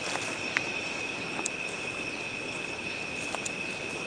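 Crickets trilling in a steady, continuous chorus, with a few faint, sharp snaps from a small fatwood campfire.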